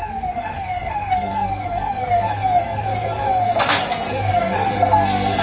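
Siren-like wail that falls in pitch and snaps back up about two and a half times a second, over a steady low hum, with two sharp knocks about four seconds in and near the end.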